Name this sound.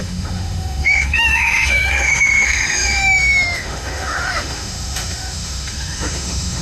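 rooster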